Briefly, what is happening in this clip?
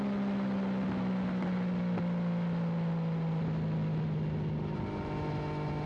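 Yamaha MT-09's three-cylinder engine running loud through an Akrapovic exhaust at highway speed.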